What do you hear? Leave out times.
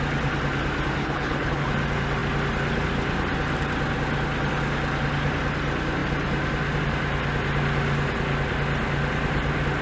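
Ford F550 utility truck's 6.8-litre V10 engine idling steadily.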